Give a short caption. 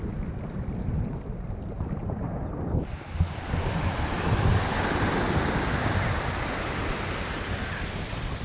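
Small waves washing onto a sandy shore, swelling and easing, with wind buffeting the microphone.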